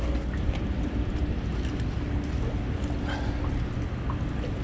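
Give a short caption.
Steady low hum of a boat's motor.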